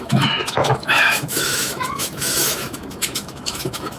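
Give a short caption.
Eating sounds: noodles being slurped and chewed.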